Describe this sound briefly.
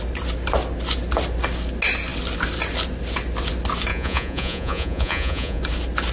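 Fork whipping instant coffee, sugar and cold water in a bowl by hand.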